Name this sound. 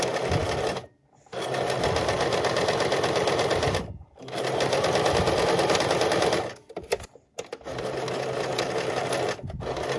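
sewing machine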